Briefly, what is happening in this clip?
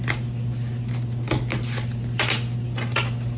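A deck of oracle cards being shuffled by hand, with irregular sharp snaps and taps of the cards, a few of them louder. A steady low hum runs underneath.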